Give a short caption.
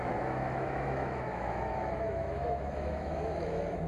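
UAZ-469 off-roader's engine working hard under load as it climbs out of a muddy ditch, the revs rising and falling.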